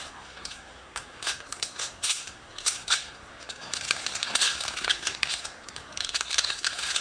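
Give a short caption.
Crisp skin of a fried pork hock crunching and crackling as a knife saws through it and hands break it apart, in irregular bursts of sharp cracks.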